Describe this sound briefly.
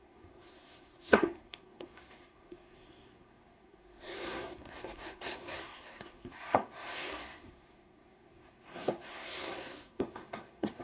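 Knife cutting through aubergine on a wooden chopping board.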